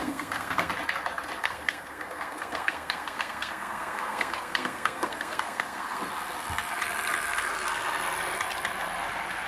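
Model train, a locomotive hauling coaches, running on the layout's track: wheels clicking over the rail joints over a steady running noise, growing a little louder as it comes close.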